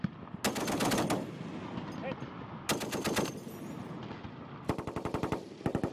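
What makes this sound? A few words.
machine gun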